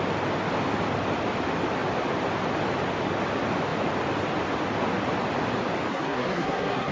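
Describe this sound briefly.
A shallow, rocky mountain river rushing over boulders and cobbles in whitewater riffles: a steady, even rush of water.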